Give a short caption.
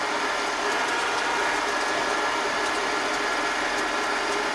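Yanmar tractor's diesel engine and drivetrain running steadily at road speed, heard from inside the cab, with steady whining tones over the engine noise.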